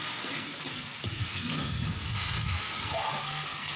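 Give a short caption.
Shredded cabbage, mustard greens and mixed vegetables sizzling steadily in oil in a wok as they are stir-fried with a metal spatula.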